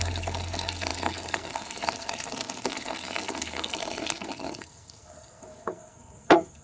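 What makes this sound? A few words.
pouring water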